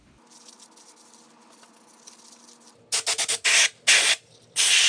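Aerosol can of DeoxIT contact cleaner spraying in hissing bursts, from a quick run of short squirts about three seconds in to three longer sprays, as the amplifier's front-panel potentiometers and contacts are flushed clean.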